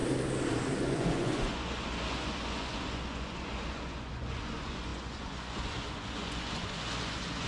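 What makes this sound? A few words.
rain and wind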